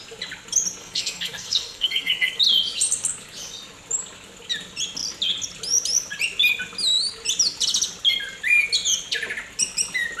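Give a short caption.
Chestnut-capped thrush (anis kembang) singing without pause: a fast, varied run of high chirping notes with quick rising and falling glides.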